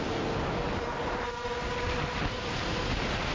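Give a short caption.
Blackout Mini H quadcopter on a 4S battery in flight: its motors and propellers whine under heavy wind rush on the onboard camera's microphone.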